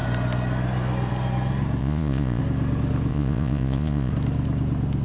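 Toyota Land Cruiser 100-series 4x4's engine running at low, steady revs while crawling over forest ground. The pitch steps up slightly about two seconds in, and there are a few faint clicks.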